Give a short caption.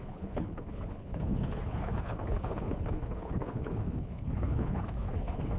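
Wind rushing over the microphone as a Polygon Siskiu T8 mountain bike rides down a rocky trail, with its tyres rolling over loose rock and the bike clattering and knocking over the bumps.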